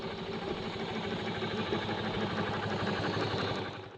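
4-inch scale Burrell steam traction engine running along the road, a steady mechanical sound with a fast, even beat. It fades out near the end.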